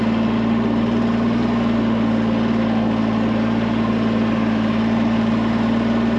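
Compact tractor engine running steadily while the tractor drives along, heard close from the operator's seat: a constant, unvarying drone with a strong steady hum.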